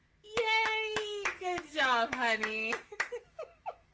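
A woman's loud, high laughing shriek, held and then falling in pitch over about two and a half seconds, with a run of hand claps through it, trailing off into short breathless laughs.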